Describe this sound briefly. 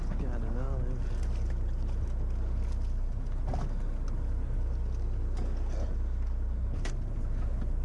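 Fishing boat's engine running with a steady low rumble, with other people talking faintly in the background and occasional small knocks and ticks.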